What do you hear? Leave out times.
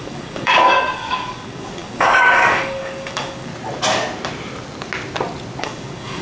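Small stainless steel bowl clanging against a hardwood floor.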